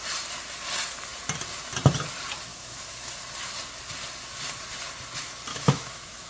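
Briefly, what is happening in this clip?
Chicken sausage, diced onion and yellow bell pepper sizzling in a stainless steel skillet while a silicone spatula stirs and scrapes through them, with three sharp knocks of the spatula against the pan.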